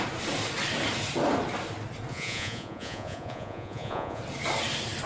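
Skin being peeled by hand from giant taro stalks: several short tearing, scraping sounds about a second apart, the loudest about a second in.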